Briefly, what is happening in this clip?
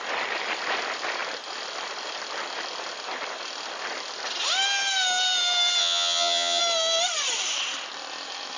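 Two-stroke chainsaw powerhead driving the M6 Turbosawmill's circular blade.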